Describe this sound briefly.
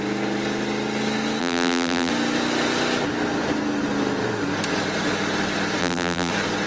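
1994 Ford F-150's 5.0-litre V8, heard from inside the cab, accelerating away from a stop.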